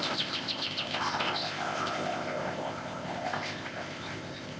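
A small canal boat's motor running steadily at low speed, a low even hum. Near the start there is a quick run of high ticks, about eight in a second and a half.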